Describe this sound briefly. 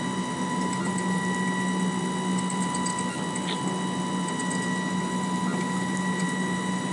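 Rapman 3D printer at work laying down plastic: a steady hum with a high whine and occasional faint ticks.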